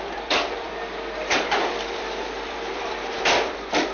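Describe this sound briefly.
Fly ash brick-making machine running: a steady mechanical noise with a series of sharp clanks, several coming in close pairs.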